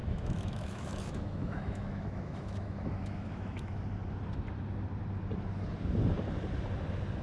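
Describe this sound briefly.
Wind rumbling on the microphone over open water.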